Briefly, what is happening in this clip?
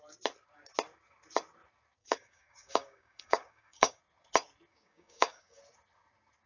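Cleaver chopping red onion on a plastic cutting board.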